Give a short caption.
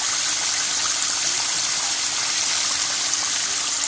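Flour-dredged chicken deep-frying in hot oil in a skillet.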